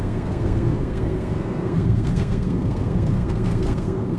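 Car driving along a road, heard from inside the cabin: a steady low rumble of engine and tyre noise, with a few faint ticks.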